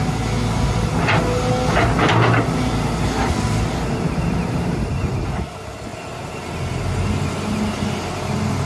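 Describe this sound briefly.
Sany SY155C Pro hydraulic excavator's diesel engine running under working load while the boom, arm and bucket are worked.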